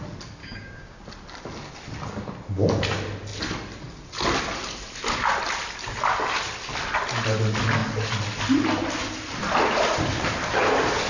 Ottange, France - The boat
Using a boat in a flooded underground mine. A friend is going naked in a 11°C water, level is 1,50 meter high, he's searching a boat docked 200 meters more far.
25 October